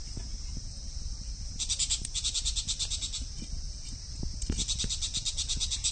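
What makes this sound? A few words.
insect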